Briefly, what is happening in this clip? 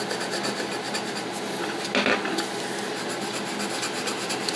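Pencil scratching and rubbing on paper in quick shading strokes.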